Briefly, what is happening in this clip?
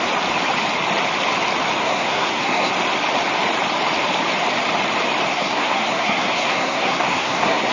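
Steady rush of running water, like a stream, even and unbroken throughout.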